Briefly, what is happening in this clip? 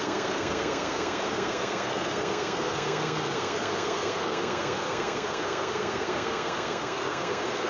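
Small waterfall cascading over rocks into a stream pool: a steady rush of water.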